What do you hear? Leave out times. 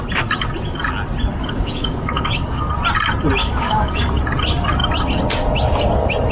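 Birds chirping: many short, high calls in quick succession, over a faint low rumble.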